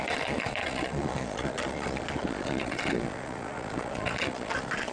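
Skateboards on concrete: wheels rolling with sharp clacks of boards striking the concrete, a quick cluster in the first second and a few more spread through the rest.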